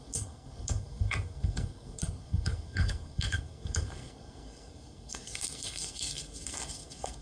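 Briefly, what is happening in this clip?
Close handling sounds of makeup and craft items over glass dishes of clear slime: scattered sharp clicks and taps of caps, bottles and tubes.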